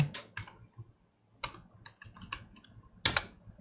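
Computer keyboard keystrokes: a few separate clicks of typing, then one louder keystroke a little past three seconds in.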